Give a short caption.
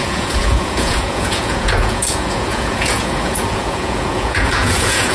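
Saucepan of soy-sauce broth heating on a gas stove: a steady hiss with occasional clicks and knocks as seasoning is added.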